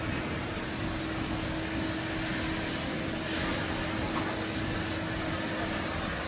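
Steady rushing background noise with a constant low hum and no clear events.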